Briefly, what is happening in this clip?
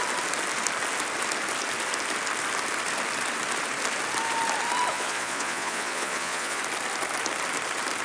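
Large congregation applauding steadily for a long stretch.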